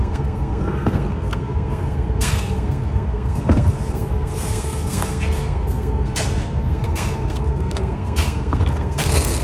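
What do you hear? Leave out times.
Close chewing and crunching of a fried spicy chicken sandwich, a string of irregular crisp crunches and mouth clicks, over a steady low hum.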